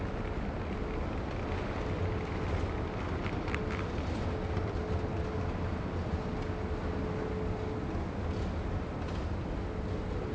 Fieldrecording by Laura Loaspio
zoom H4n
Documentaire one-take fieldrecording doorheen de voetgangerstunnel van Antwerpen:
van rechteroever (de stad) naar linkeroever (buiten de stad) van Antwerpen. Opgenomen op een warme dag in April waardoor er heel veel fietsende toeristen richting de stad trokken. Interessant aan deze plaats zijn de oer oude houten roltrappen die nog net klinken zoals vroeger omdat ze niet worden beïnvloed door geluiden van buitenaf en anderzijds de specifieke akoestiek van deze tunnel.